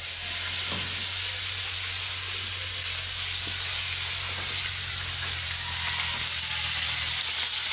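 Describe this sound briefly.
Food frying in hot oil in a pan: a continuous sizzle with stirring.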